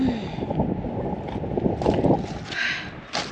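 Wind rumbling on the camera microphone, with a hiker's heavy breaths from the climb and a short voiced exhale near the start.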